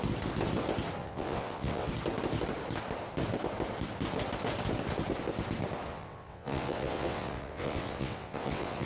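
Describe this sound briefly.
Strings of firecrackers hung beneath a hot-air balloon going off in rapid, continuous crackling.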